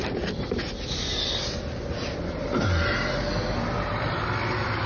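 Engine oil draining from the sump into a drain pan, a steady low trickling hiss. About halfway through a man gives a short falling grunt, the loudest sound here.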